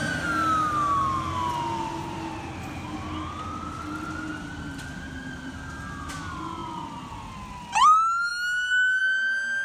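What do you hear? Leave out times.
Fire apparatus sirens wailing as a fire engine and a battalion chief's pickup respond on a call: long sweeps that rise and fall, two sirens overlapping.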